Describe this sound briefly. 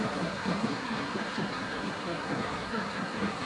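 A steam-hauled passenger train's coaches rumbling and clattering along the track, fading slowly as the train draws away.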